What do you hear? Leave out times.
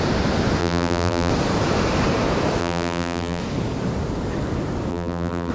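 Ocean surf breaking and washing up a beach in a steady rush of foam, with wind on the microphone.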